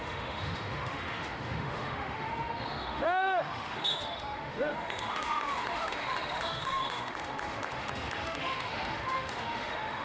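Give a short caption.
Echoing sports hall full of volleyball play: constant chatter of players and spectators.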